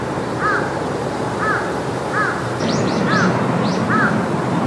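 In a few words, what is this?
crow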